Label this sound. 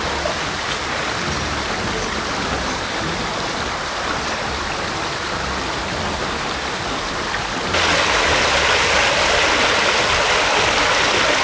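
stream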